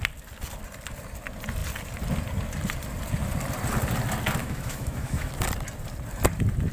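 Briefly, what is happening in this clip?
Bicycle rattling over a rocky dirt trail, with scattered sharp clicks and knocks from the bike over a low rumble of wind on the microphone.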